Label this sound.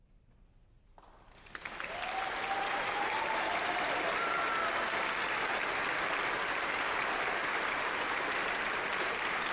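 applause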